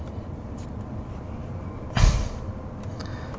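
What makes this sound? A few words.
sigh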